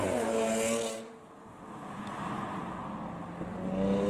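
A car engine passing close, its pitch falling as it goes by and fading. Near the end, an engine note rises again, louder, as a car accelerates.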